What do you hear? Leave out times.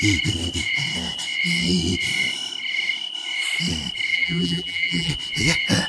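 Night-time cricket ambience.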